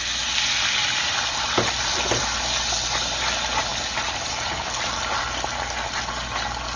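Beaten eggs sizzling in a hot frying pan, a steady hiss, with a few light clicks of a spoon against the pan and one sharp click about six and a half seconds in.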